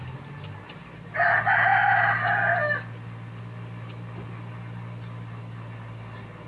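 A rooster crowing once, a single loud call about a second and a half long, over a steady low hum.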